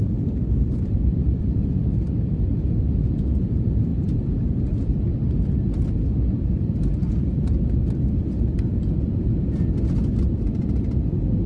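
Steady low cabin rumble of an Airbus A320neo on final approach, engines and airflow heard from a window seat. A few light rattles come through, and the rumble swells briefly near the end as the aircraft reaches the runway.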